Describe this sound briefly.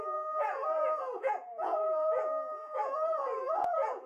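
Irish Wolfhound howling: long, wavering howls held one after another.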